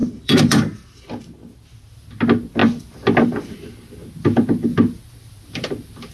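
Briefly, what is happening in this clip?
Metal clicks and knocks of a chuck key turning in a lathe chuck as a square block is clamped between the jaws.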